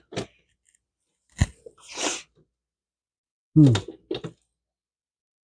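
Brief handling noises: a single sharp knock, then a short breathy hiss, then a short hummed "hmm" falling in pitch from a man's voice, after which the sound cuts out completely.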